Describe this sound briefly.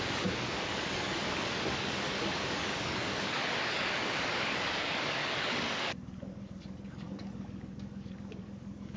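Honda outboard motor running with the boat under way.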